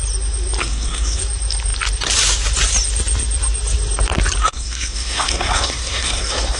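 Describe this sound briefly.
Hands taking a hooked fish off the line.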